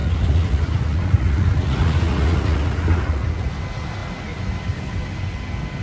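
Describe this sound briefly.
Wind buffeting the microphone over water lapping at the dock.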